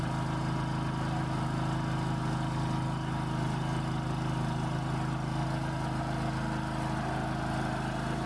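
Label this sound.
lawn mower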